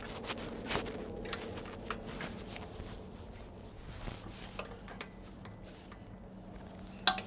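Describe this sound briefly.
Metal hand tools (wrenches and a ratchet) clinking and clicking against the mower's PTO clutch pulley and bolt as they are fitted and shifted.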